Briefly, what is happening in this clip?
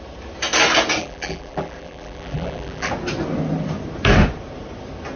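A few sharp knocks and some clatter from handling things in a kitchen, like a cupboard door or containers being knocked and set down.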